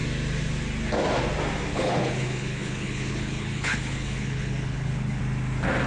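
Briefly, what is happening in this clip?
Steady low mechanical hum.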